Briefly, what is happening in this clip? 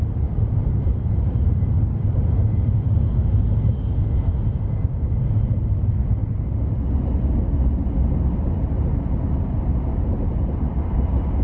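Shinkansen bullet train running, heard from inside: a steady rumble of running noise.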